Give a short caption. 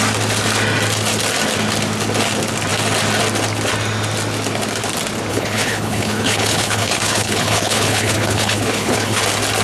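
Red plastic deco mesh crinkling and rustling in irregular small crackles as hands push through the wreath's mesh puffs to the wire frame, over a steady low hum.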